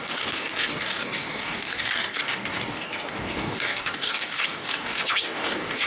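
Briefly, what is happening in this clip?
Boiling water poured from an electric kettle and splashing over a seized steel rudder stock to loosen it, among scattered knocks and clatter.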